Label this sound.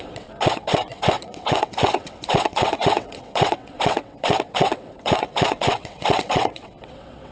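airsoft gun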